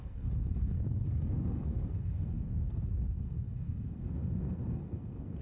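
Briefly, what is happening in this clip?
Wind buffeting the microphone.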